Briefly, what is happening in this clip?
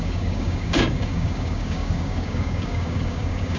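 Engine idling: a steady low rumble.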